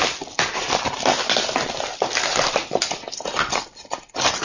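A paper mailer bag being opened and handled, crinkling and rustling with many small irregular crackles. Near the end, small foil packs and papers slide out onto the table.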